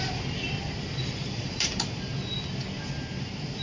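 Two sharp clicks in quick succession about halfway through, over a steady low hum.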